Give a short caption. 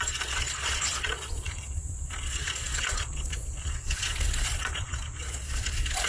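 Irregular clicking, rattling and rustling of fishing tackle being handled as a hooked eel is brought in on a rod.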